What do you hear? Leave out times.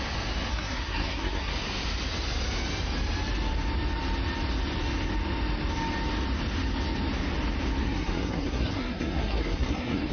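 Airbus A380's four Rolls-Royce Trent 900 turbofans spooling up and running at takeoff power through the takeoff roll: a loud, steady, deep rumble.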